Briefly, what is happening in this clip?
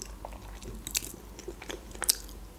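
Close-miked chewing of soft food, fried chicken liver and mashed potato, with many small wet clicks and smacks of the mouth.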